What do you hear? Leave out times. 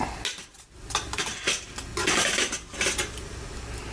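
Metal tongs clicking and scraping against a stainless steel steamer basket as steamed portobello mushroom caps are lifted out, with a steady low hum underneath.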